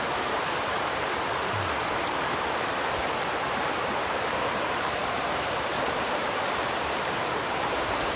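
River water flowing with a steady, even rushing hiss.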